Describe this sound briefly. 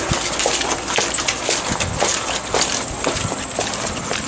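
Footsteps of two people walking on a concrete sidewalk.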